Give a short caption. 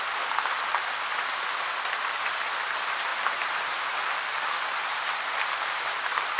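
Steady gentle rain.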